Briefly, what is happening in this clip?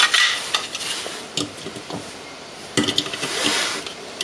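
Hard plastic parts of a Milwaukee M12 battery housing being handled and fitted together: scattered clicks and knocks.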